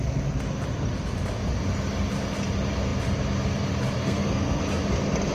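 Hidromek wheeled excavator's diesel engine running steadily while the machine works its boom and bucket.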